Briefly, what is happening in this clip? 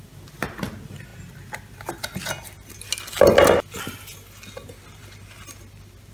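A cast brass plaque being handled and turned over on a wooden block: scattered scrapes and knocks of metal on wood.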